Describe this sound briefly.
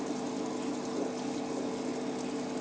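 Aquarium pump humming steadily, with water bubbling and churning and a few faint ticks.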